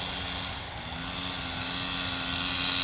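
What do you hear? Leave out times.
Small youth dirt-bike engines buzzing at low speed, the pitch holding steady for a while.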